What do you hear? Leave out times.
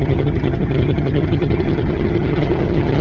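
Single-engine propeller plane's piston engine droning.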